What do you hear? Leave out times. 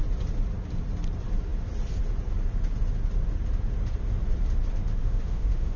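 Interior sound of a GAZ-A68R52 City minibus driving: the steady rumble of engine and road.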